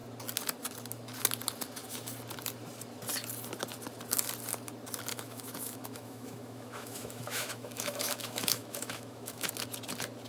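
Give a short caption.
Plastic photocard sleeves and binder pocket pages crinkling and rustling as cards are handled, with many small clicks and taps.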